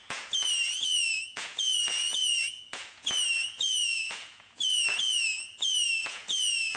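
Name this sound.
firework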